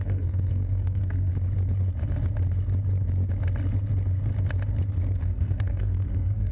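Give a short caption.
Low, heavy rumble of road vibration and wind buffeting, picked up by a seat-post-mounted GoPro Hero 2 in its housing on a moving bicycle.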